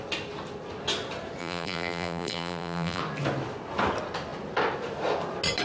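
Irregular clinks and knocks of dishes and cutlery handled on a table, a few ringing briefly; the loudest is a quick double clink near the end.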